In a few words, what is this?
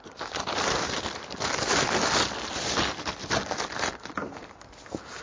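yard waste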